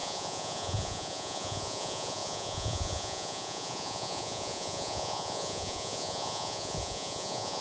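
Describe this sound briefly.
Handheld hair dryer blowing steadily: a constant airy hiss with a faint steady whine.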